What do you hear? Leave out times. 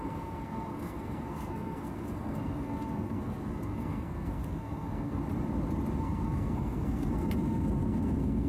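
Boeing 737-900ER's CFM56-7B jet engines heard from inside the cabin.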